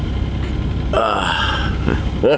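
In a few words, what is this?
man laughing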